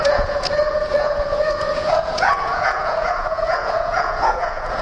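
Dogs barking and yipping at play, with many short sharp sounds and a steady high-pitched tone held underneath.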